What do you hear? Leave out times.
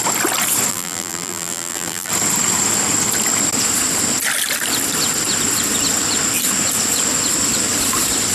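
Water trickling and sloshing, with scattered short splashes and knocks, over a steady high-pitched hum.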